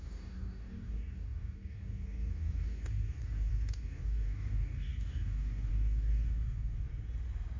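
Steady low rumble, swelling about six seconds in, with a couple of faint clicks about three and four seconds in.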